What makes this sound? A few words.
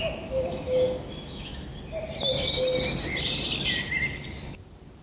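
bird chirping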